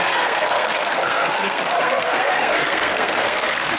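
Studio audience applauding steadily, with scattered voices calling out over the clapping.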